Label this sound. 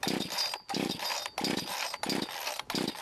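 chainsaw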